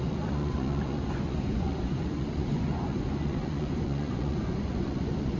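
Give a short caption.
Steady outdoor city-street ambience: a low, even rumble of distant traffic.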